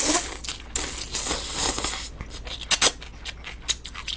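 A person slurping cold naengmyeon noodles loudly for about two seconds, then chewing with wet mouth clicks and smacks.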